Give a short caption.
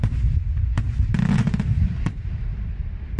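Daytime aerial fireworks shells bursting in quick succession: many sharp bangs, one after another, over a continuous low rumble.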